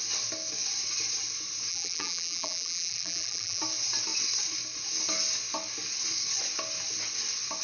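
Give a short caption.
Chayote, onion and shallot pieces sizzling in oil in a stainless steel pot while they are stirred: a steady frying hiss with repeated scrapes and clinks of the utensil against the pot.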